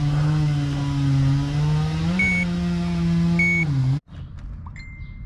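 A steady motor whine that steps up slightly in pitch partway through, then sags and stops after about four seconds, with two short high beeps over it.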